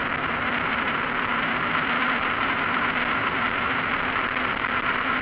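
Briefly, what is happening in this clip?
In-cockpit sound of a Mazda MX-5 race car at speed: its four-cylinder engine runs under load beneath a steady rush of wind and road noise.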